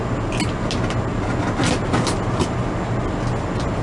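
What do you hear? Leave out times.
A cardboard shipping box being handled and opened: irregular scrapes, taps and rustles of cardboard and packing tape.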